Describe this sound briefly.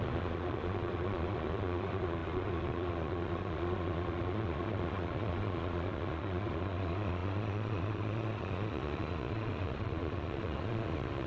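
Diesel train running slowly through a station, a steady low engine note under the rumble of coaches rolling past.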